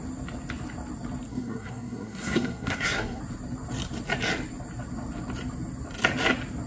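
Kitchen knife cutting tomatoes into chunks on a plastic cutting board: soft slicing with a few scattered taps of the blade reaching the board.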